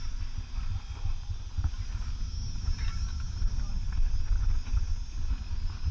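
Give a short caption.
Mountain bike descending a rocky trail: a steady low rumble of wind on the microphone and tyres on dirt, with sharp clattering knocks as the bike hits rocks and drops.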